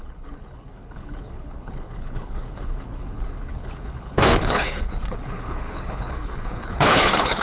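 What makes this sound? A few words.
car crash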